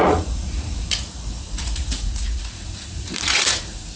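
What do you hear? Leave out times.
Household handling noises.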